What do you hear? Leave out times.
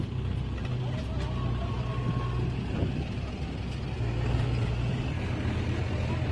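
Diesel engine of a JCB 3DX backhoe loader running under working load, with a faint whine that rises in pitch as the backhoe arm moves.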